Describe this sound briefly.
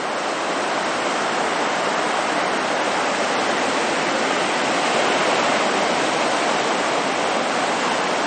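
Surf breaking and whitewater washing toward the shore, a steady rush of water.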